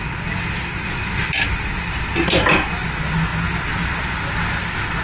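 Kitchen clatter over vegetables blanching in a metal wok of water: a steady low hum, with a sharp clink about one and a half seconds in and a quick run of clinks a second later.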